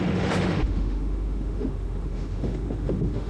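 Shop background hum with a short rustle about half a second in, then an abrupt change to a low, steady outdoor rumble with a few faint knocks.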